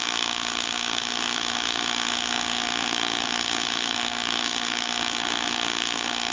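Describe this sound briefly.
Pulsed MIG welding arc from a MAHE sy-MIG 420 CWK welding machine running 1.2 mm metal-powder flux-cored wire on steel: a steady, rapid buzz with a constant hum over it.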